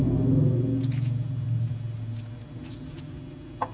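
A low hum fades away over the first two seconds or so, then near the end a steel rivet is set down on a metal work surface with two quick, light metallic clinks.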